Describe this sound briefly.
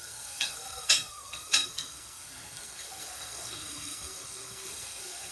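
Eggs and mushrooms sizzling in butter in a frying pan, a steady hiss.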